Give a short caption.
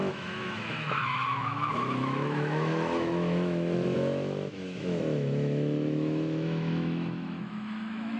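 Rally cars at full throttle on a stage. One car's engine is heard revving up through the gears in the distance.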